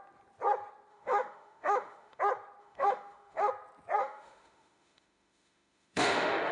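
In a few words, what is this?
dog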